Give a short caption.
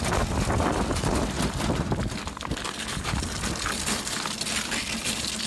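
Loaded metal shopping cart pushed over icy, crusted pavement.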